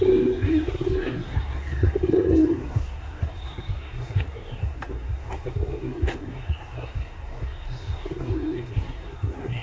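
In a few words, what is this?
bird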